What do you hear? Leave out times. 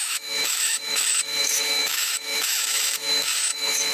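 MIG welding arc from a 250-amp inverter MIG welder crackling steadily as a bead fills in the open end of a one-inch steel tube, run at lowered voltage with a raised wire feed speed.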